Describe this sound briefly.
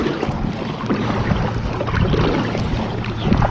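Double-bladed kayak paddle dipping and splashing into lake water, stroke after stroke, with wind on the microphone.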